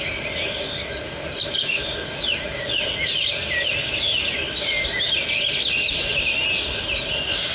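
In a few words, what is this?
birds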